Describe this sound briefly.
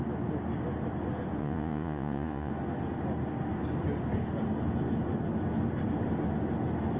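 Cabin noise inside a LiAZ 6213.65 city bus cruising at highway speed: a steady engine drone mixed with road and tyre noise.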